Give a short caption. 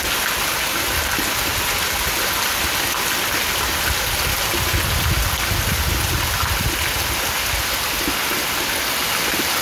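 Heavy rain falling steadily on a concrete terrace: a dense, even hiss of drops with scattered individual patters, and a few low rumbling swells that come and go.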